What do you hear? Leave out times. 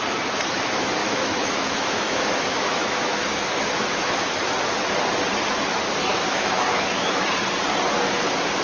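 Steady rush of flowing water.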